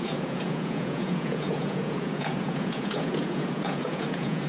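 Irregular sharp metallic clicks and taps as a repacked exhaust baffle is twisted inside the motorcycle's silencer can to line up its bolt hole. The clearest clicks come about two and a half seconds and four seconds in.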